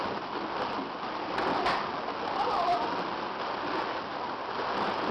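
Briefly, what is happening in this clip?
Steady, dense din of young children playing in a ball pit: plastic balls rattling and clattering, with children's voices mixed in.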